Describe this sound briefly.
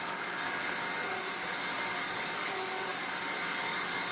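Newing Hall Pantocut CNC machine's spindle running, its small cutter grinding into Portland stone, making a steady machine hum with a gritty hiss.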